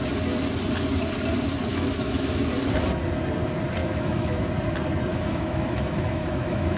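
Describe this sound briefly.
Steady machine hum with a low drone.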